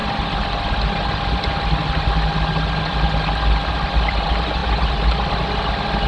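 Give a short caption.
Steady low rumble and hiss picked up by a nest-box webcam microphone, with a faint steady whine running through it.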